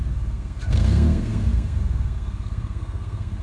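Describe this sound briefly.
Toyota Kluger's V6 engine, its exhaust modified with washers, idling steadily.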